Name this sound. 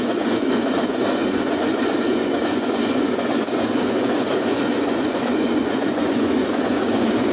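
freight train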